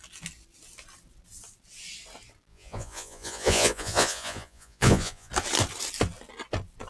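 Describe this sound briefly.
Packaging of a sealed box of baseball trading cards being torn open and the packs inside handled: short, irregular bursts of tearing and crinkling, with quiet gaps between.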